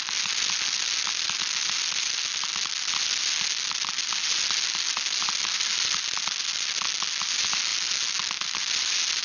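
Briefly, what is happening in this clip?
A 100-shot fireworks battery ('Rock´n Roll') firing comets with crackling tails: a loud, dense, steady crackle with many small pops running through it.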